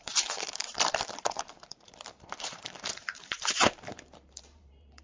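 Foil wrapper of a hockey card pack being torn open and crinkled, crackling for about four and a half seconds, then a few light clicks near the end.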